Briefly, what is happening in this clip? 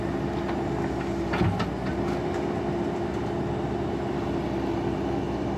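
JCB backhoe loader's diesel engine running steadily with a constant hum while the backhoe arm digs in mud.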